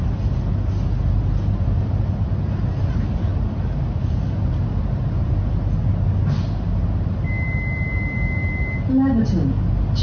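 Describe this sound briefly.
Cabin sound of an X'Trapolis electric train slowing into a station and coming to a stop: a steady low running rumble with a faint motor whine that falls in pitch.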